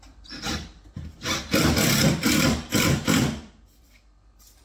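Cordless impact driver with a long bit boring through the side of a chipboard wall cabinet for a connecting bolt, run in about five short, loud bursts, the longest near the middle.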